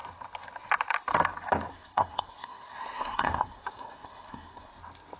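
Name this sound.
speargun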